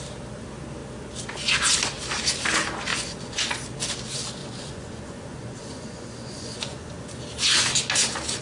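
Sheets of paper flash cards rustling and sliding as they are handled and swapped, a few short faint rustles about one and a half to three and a half seconds in and again near the end, over quiet room tone.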